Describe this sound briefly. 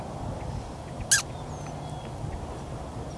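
Open-field ambience.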